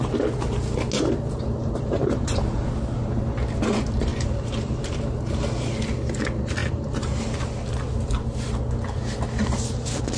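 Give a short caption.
Giant schnauzer puppy eating raw pork stew chunks from a tray: irregular chewing and biting with many sharp clicks and short crunches, over a low steady hum. A brief rising rush of noise comes before the eating starts.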